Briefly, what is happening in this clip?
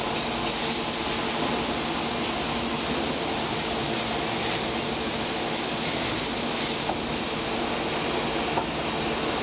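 Plastic injection moulding machine running.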